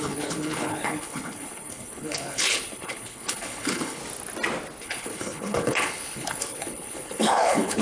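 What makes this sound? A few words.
voices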